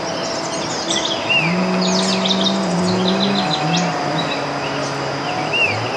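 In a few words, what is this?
bird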